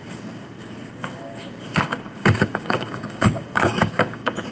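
Computer keyboard typing: a quick, uneven run of about a dozen key clicks starting about two seconds in.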